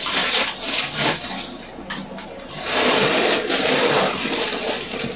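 Plastic bags of Mega Construx pieces rustling and crinkling in bunches as they are handled and rummaged through, with small plastic pieces clicking, one sharp click about one and a half seconds in.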